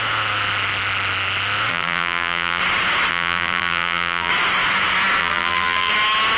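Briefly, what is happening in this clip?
Small racing engine heard onboard as it laps a circuit: the revs are held high along the straights and drop sharply several times for the corners, climbing back each time.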